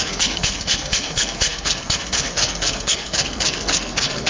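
Benz Patent-Motorwagen's single-cylinder four-stroke engine running at idle while the car stands still, its horizontal flywheel spinning. It keeps a slow, even beat of about four sharp strokes a second.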